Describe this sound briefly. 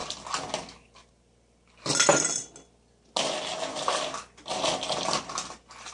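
Ice cubes clattering and clinking as they are dropped into a tall drinking glass, in several bouts with short quiet pauses between, including two sharp louder bursts.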